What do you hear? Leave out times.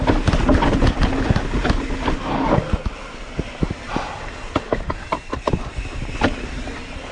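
Mountain bike riding fast down a dirt trail: tyres rolling on packed dirt, with frequent rattles and knocks from the bike over bumps and a low rumble underneath.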